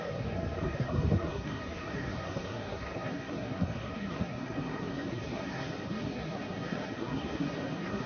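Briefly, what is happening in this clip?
Jet aircraft running on the ground: a steady high whine over a low rumble.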